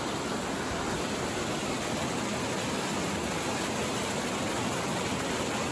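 Whitewater of Meadow Run rushing steadily down a rock chute at the Ohiopyle Slides, running high enough to cover the pothole.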